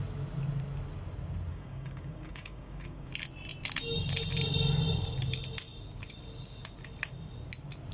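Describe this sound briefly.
Irregular small plastic clicks and clatter as a Takara Tomy B-48 Xeno Xcalibur Beyblade Burst top is snapped together and handled.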